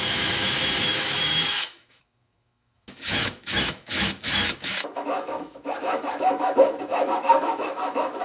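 DeWalt cordless drill running steadily for about two seconds, then about five short trigger bursts as a twist bit bores into a pine board. After that, an uneven scraping rub of a thin metal rod worked back and forth through the freshly drilled hole in the wood.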